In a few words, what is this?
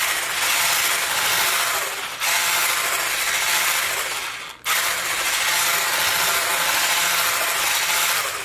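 electric whisk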